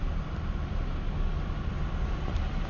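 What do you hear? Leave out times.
Road noise heard from inside a moving car's cabin: a steady low rumble of engine and tyres on wet pavement.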